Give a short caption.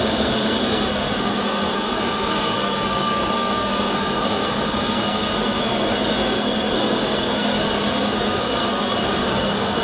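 Electric motor and propeller of an FPV aircraft, recorded by its onboard camera.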